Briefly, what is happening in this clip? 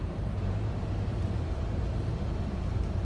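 Inside a moving bus: the engine's steady low drone and road noise, with a few faint knocks.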